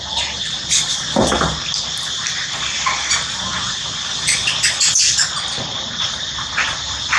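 Steady high-pitched drone of insects such as crickets, with scattered short chirps and clicks over it; the loudest chirp comes about four and a half seconds in.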